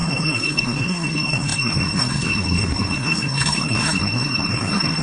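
Outdoor background: a steady low rumble with a constant thin high-pitched tone over it, and a few faint ticks and rustles. No monkey calls are heard.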